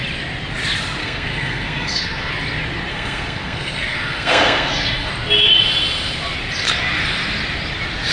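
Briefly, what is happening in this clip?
Outdoor ambience: scattered faint bird chirps over a steady low rumble.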